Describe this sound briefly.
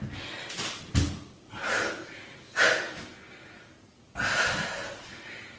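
A woman breathing hard in mid-exercise.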